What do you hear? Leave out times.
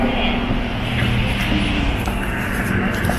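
Steady outdoor city background: a continuous low hum of traffic and urban noise with indistinct voices of people walking by.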